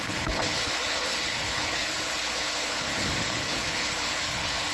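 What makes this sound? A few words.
room tone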